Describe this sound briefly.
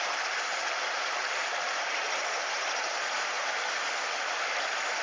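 Steady rush of flowing water, even and unbroken throughout.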